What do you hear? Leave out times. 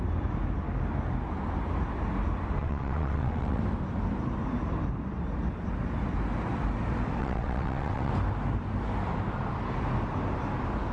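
An Airbus A330's twin jet engines running at taxi power: a loud, steady rumble and rush that holds evenly as the airliner taxis away.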